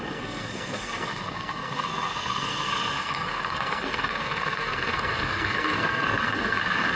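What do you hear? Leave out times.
A boat's engine and propeller heard underwater: a steady whine of several tones over a rough wash, growing steadily louder.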